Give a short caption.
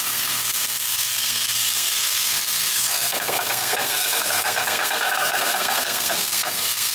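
Sliced bell peppers and onions sizzling in a hot non-stick skillet with chicken tenders, a steady frying hiss as the vegetables' moisture hits the drying pan.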